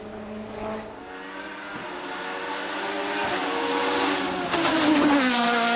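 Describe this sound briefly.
Hillclimb race cars driven flat out up the road one after another. Each engine note climbs and drops sharply at every gear change, with three loud surges as cars go past.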